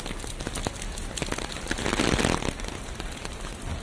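Rain falling on the city street, with many small close drops ticking, and a swell of noise about two seconds in.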